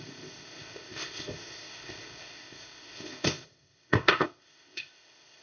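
Metal tire irons levering a motorcycle tire's bead over an alloy rim by hand: low scraping and rubbing, then a sharp metallic clank about three seconds in and a quick cluster of loud clanks just after, with one small click following.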